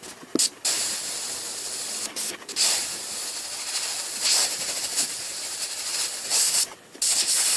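Airbrush spraying paint onto a wooden popper lure, a hiss of air and paint. A few short spurts open it, then it sprays almost steadily with a couple of brief pauses.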